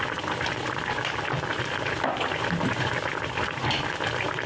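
Lamb in red wine sauce sizzling and bubbling in a saucepan on medium heat: a steady, dense crackle with a couple of sharper clicks.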